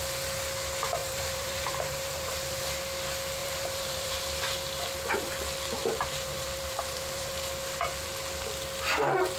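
Vegetables sizzling gently in a nonstick wok while a wooden spoon stirs and scrapes them, with scattered light scraping clicks and a louder clatter near the end.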